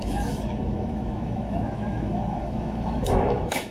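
G&G SMC9 airsoft gun being handled for a magazine release: a short scrape just after the start, then two sharp clicks about half a second apart near the end, over a steady low hum.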